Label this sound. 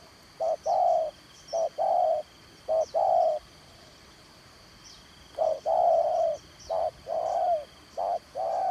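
dove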